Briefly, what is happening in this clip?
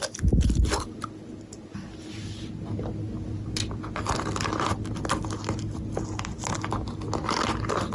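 Slime-making materials handled by hand: plastic jars and lids clicking and tapping.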